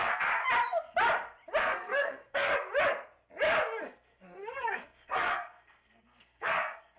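German Shorthaired Pointer barking repeatedly, about a dozen loud barks, several in quick succession early on, with a wavering, gliding cry about five seconds in.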